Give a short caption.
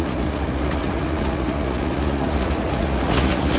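Cabin noise of a 2020 Kia 4x4 driving on a rough dirt and gravel road: steady low rumble of tyres on the track, an engine hum that drifts up and down a little, and scattered clicks and rattles from stones and the body.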